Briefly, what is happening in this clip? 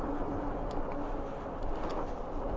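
E-bike riding along a road: wind rushing over the microphone and tyre noise, with a steady hum running through it and a few faint clicks.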